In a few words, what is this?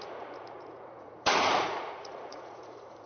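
pistol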